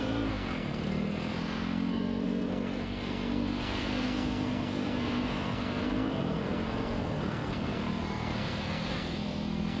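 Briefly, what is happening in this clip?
Dirt bike engine under way, climbing in pitch and dropping back several times as it shifts gears.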